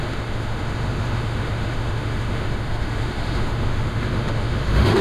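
Air-cooled Porsche 911 flat-six running at low speed as the car rolls past, with a short, loud rise in revs about five seconds in.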